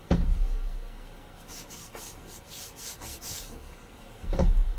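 Two dull thumps, each followed by a short low rumble, one just after the start and one near the end, with faint rubbing between them.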